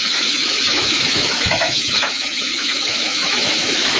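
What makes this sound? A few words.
packing machine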